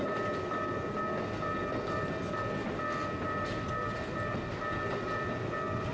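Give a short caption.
Japanese level-crossing warning bell ringing steadily while Keikyu trains run over the crossing with a clatter of wheels on rail.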